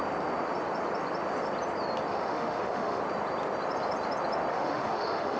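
Steady rushing outdoor noise with small birds chirping over it in short high calls, a few about one and a half seconds in and a cluster near the end.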